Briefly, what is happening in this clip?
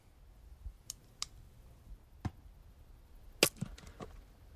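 A few sharp metallic clicks from a revolver being handled.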